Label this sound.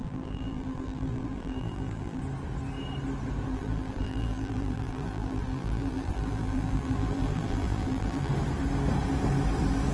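diesel locomotive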